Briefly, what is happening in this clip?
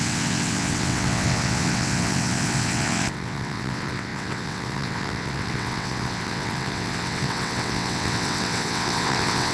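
Road traffic on a wet road: cars passing with tyres hissing on wet asphalt over a steady wash of wind and rain noise.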